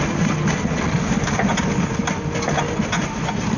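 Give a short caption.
Cab noise of a moving auto-rickshaw heard from inside: a steady low drone with continual rattling of the body and road noise.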